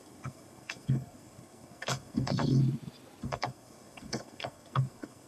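Computer keyboard keys pressed in scattered single clicks, about ten in all at uneven intervals, with a short clatter about halfway through.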